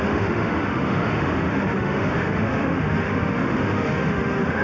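Steady rushing noise of wind buffeting the microphone while riding a swinging balloon-basket ride.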